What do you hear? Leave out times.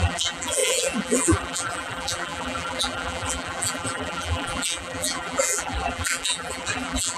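Wet hand-eating sounds: fingers mixing rice with stingray kinunot on a wooden plate, and chewing. It comes as a scatter of sharp wet clicks and short squishes.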